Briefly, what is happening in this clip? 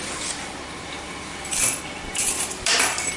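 A small cat toy dangling on a string from a cabinet door knob, jingling and knocking against the wooden door as a cat paws at it. It comes in several quick bursts.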